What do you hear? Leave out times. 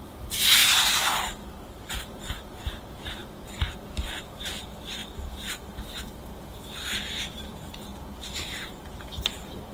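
Spatula scraping and tapping against a glass mixing bowl as flour is cut into crumbly matcha cookie dough: many small clicks and taps.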